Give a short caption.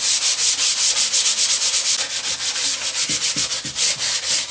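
Hand sanding of a bare MDF subwoofer box with 220-grit sandpaper.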